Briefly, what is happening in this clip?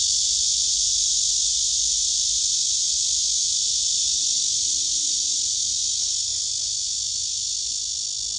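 Male cicadas singing.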